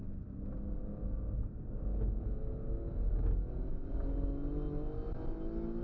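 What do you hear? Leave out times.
Race car engine heard from inside the cabin, revving up through the gears and dropping back again and again as the car accelerates and brakes around the circuit, over a heavy steady low road rumble.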